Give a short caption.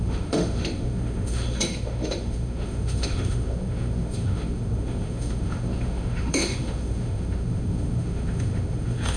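Forks clinking and scraping against plates while eating, a handful of scattered light clicks.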